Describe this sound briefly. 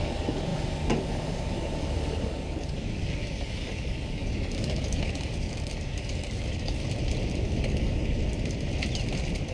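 Fishing boat's engine running steadily, a low hum under a constant hiss of spraying water.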